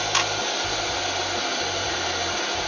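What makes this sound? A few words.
fan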